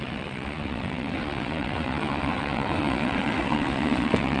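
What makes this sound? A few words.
road traffic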